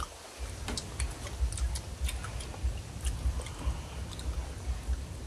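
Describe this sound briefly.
People eating bamboo-shoot curry with spoons: chewing and slurping the broth, with many short clicks of metal spoons against a metal serving tray.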